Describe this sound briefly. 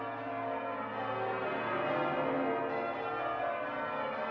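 Church bells ringing changes, many bell tones sounding over one another in a continuous peal that swells gently.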